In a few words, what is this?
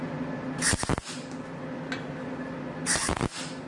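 MIG welder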